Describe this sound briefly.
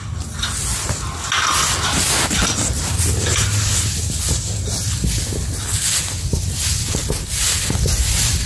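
North Country Cheviot yearling rams moving and jostling at close range in a grass pasture: scattered soft rustles and knocks.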